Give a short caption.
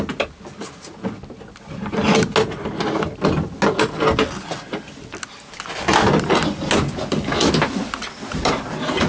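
Repeated knocks, clunks and rustling of things being handled in a small sailboat cabin.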